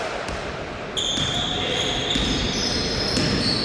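Basketball game play on a gym court: the ball bouncing in several sharp thuds, and from about a second in, high sneaker squeaks on the floor, over voices in the hall.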